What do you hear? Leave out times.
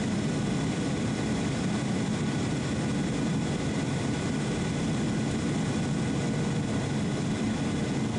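Airliner cabin noise on approach: the steady drone of the engines and rushing air, a deep even rumble with faint steady whining tones above it.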